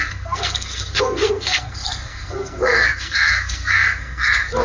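An animal calling repeatedly with short harsh calls, about two a second, starting about three seconds in.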